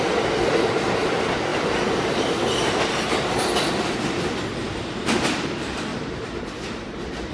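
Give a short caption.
Siemens-propelled R160B subway train pulling out and accelerating.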